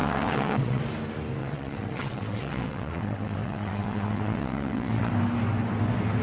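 Several race car engines running on an oval track, heard as a few steady engine tones at once; a loud hiss drops away about half a second in. Near the end a loud rushing noise with one steady tone cuts in.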